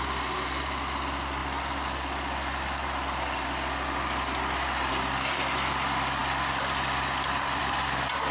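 Komatsu PC40-7 mini excavator's diesel engine running steadily as it digs. From about halfway on, short scrapes and clinks of shovels working gravel and dirt come in over it.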